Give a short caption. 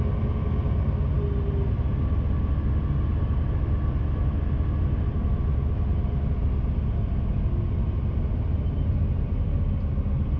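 Class 2 HGV rigid truck's diesel engine running steadily, a constant low rumble with no change in pitch or level.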